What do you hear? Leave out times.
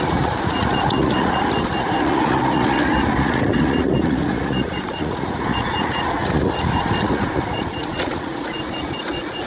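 Electric unicycle beeping: short high beeps repeating in uneven groups, steadily, while it rides. Under them is rough wind noise and passing traffic.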